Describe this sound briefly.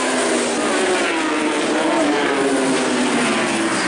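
1000cc four-stroke superbike engines at high revs as the bikes race past, each engine's pitch dropping sharply as it goes by. Several bikes follow close behind, their engine notes overlapping.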